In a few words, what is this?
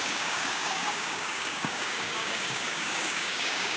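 swimming splash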